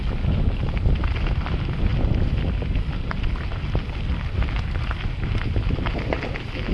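Bicycle tyres rolling over a gravel forest track, with irregular crunches and pops of loose stones under the wheels over a steady rumble of wind on the microphone.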